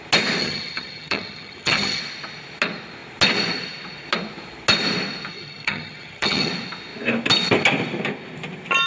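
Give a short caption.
Hammer striking metal: a few scattered knocks.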